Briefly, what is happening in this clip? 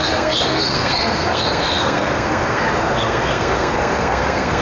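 Warbling white-eyes giving thin, high call notes.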